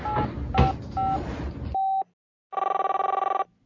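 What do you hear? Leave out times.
Telephone dialing: four quick touch-tone beeps.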